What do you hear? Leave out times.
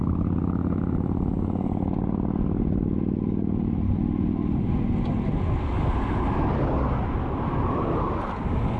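Wind and road noise from riding a road bike at speed along a highway.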